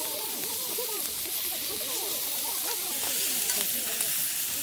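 Beef sirloin and zucchini sizzling in a pan over a campfire as mushrooms go in and tongs move the food: a steady hiss with many short, wavering squeaky tones through it.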